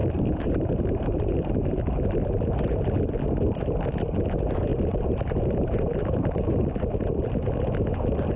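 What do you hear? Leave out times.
Steady low rumble of a car driving on a rain-soaked road, with rain pattering on the car's body and windshield, heard from inside the car.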